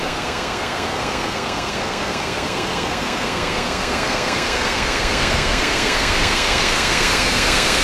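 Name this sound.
wind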